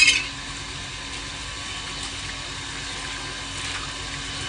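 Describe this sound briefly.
Water running from a garden hose in a steady hiss.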